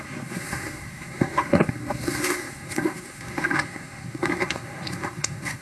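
Handling noise on a phone's microphone: scattered small clicks and rustles, with one sharp knock about one and a half seconds in.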